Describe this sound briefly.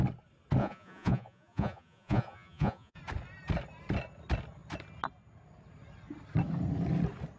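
Stone pestle pounding chilies, garlic and herbs into a paste in a heavy stone mortar.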